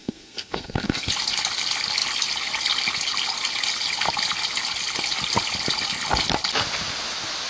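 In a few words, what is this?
spring water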